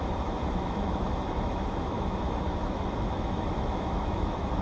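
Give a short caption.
Steady in-cabin hum of a supercharged Audi S4's V6 idling with the car standing still.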